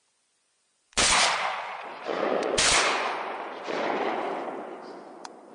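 Two shotgun shots about a second and a half apart, each followed by a long rolling echo that dies away slowly.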